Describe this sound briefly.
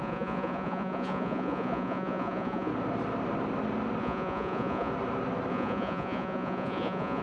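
AT500 diesel railcar running, heard from inside the passenger cabin: a steady engine drone with wheel and rail noise.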